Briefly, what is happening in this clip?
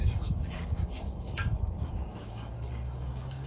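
Dog whimpering while busy with a bone, with scattered sharp clicks and crackles.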